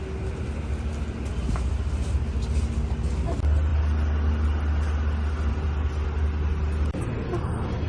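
Steady low rumble of a road vehicle with a faint steady hum. The sound changes abruptly about three and a half seconds in and drops out for an instant about six and a half seconds in.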